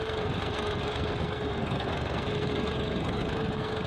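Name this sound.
tractor engine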